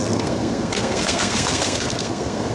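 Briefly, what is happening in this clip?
A zander being played and landed on a spinning rod.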